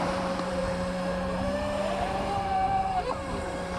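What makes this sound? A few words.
RC boat motor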